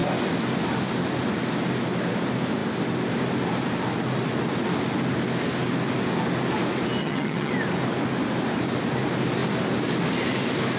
Soundscapes > Urban
Moderate wind with strong gusts ambience recording of a suburban backyard at mid afternoon. Sounds ow srubs on metal and wooden fences, creaking branches, dogs barking birds singing leaves rustling and wind chimes chiming.